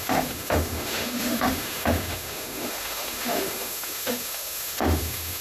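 A wooden spoon stirs thick halwa in a dark non-stick pan, with several short scrapes and taps against the pan, the loudest near the end, over a steady low hiss of cooking. The halwa is at its finished stage, coming away from the pan without sticking and turning round with the spoon.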